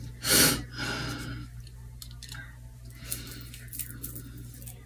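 A person sighing near the microphone about half a second in, followed by a softer breath, then faint clicks and rustles over a low steady hum.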